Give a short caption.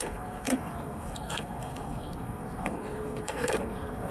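Ratchet wheel straps of a Thule EasyFold XT bike carrier being pulled tight over the wheel rims: sharp clicks in short runs as the toothed straps feed through their buckles.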